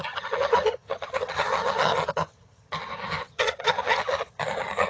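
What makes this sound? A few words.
goose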